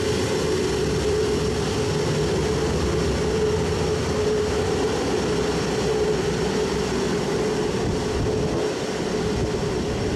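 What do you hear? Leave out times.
Airbus A330neo's Rolls-Royce Trent 7000 turbofans running at taxi power as the airliner rolls past: a steady jet drone with one held mid-pitched tone over a low rumble.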